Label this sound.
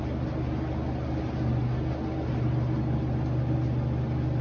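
truck engine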